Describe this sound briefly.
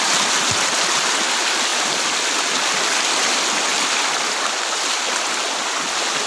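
Stream water rushing and splashing over rocks in a steady, even rush.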